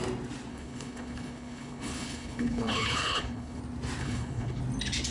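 Parrot chick giving raspy, crow-like begging calls while being hand-fed formula from a dropper. There is a short call at the start, a louder one about two and a half seconds in, and more near the end.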